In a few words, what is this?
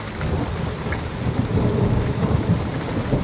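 thunderstorm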